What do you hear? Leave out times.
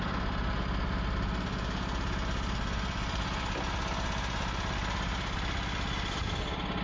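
Small engine, likely the generator powering the platform's lamp, running steadily at an even idle.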